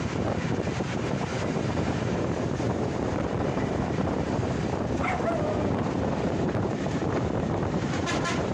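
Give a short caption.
Steady noise of a moving bus heard from inside the cabin: engine, road and wind noise.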